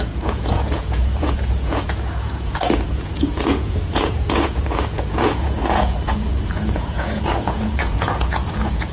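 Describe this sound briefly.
Close-miked crunching and chewing of crispy fried macaroni snack pieces.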